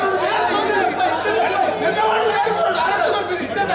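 A crowd of men arguing, many voices talking over one another at once, in a large echoing hall.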